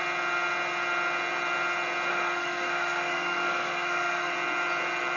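Bedini-type pulse motor with 15 run coils and ten TIP31 transistor drivers running at high speed: a steady whine made of many pitches at once, holding even throughout.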